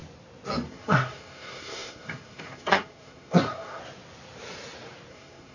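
Handling noises: a few short knocks and rustles as a bag is rummaged through, spaced out over several seconds, with an occasional breath or low mumble between them.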